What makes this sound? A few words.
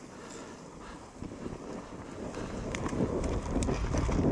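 dirt bike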